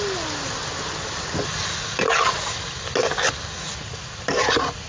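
Metal spatula stirring and scraping beef slices around a steel wok over a steady sizzle of frying. There are three or four loud scrapes, roughly a second apart, starting about two seconds in.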